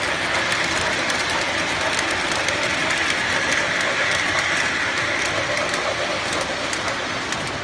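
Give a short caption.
Cars of a long model passenger train rolling past on the track.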